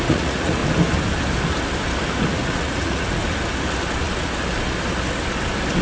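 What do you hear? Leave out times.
Thunderstorm: steady rain falling on trees, with rolling thunder.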